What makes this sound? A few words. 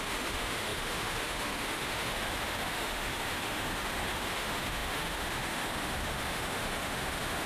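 waterfall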